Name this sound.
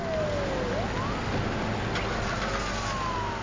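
siren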